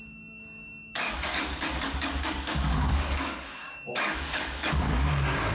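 Yamaha XT600E's single-cylinder four-stroke engine cranked on its electric starter, powered by a supercapacitor jump starter because the battery is flat, with the choke pulled. It cranks rapidly for about three seconds and stops briefly, then cranks again and catches, running steadily from about four and a half seconds in.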